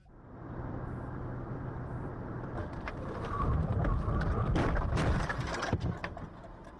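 Car crash: two loud bangs of impact about half a second apart, with crunching, over steady road and engine noise from a car.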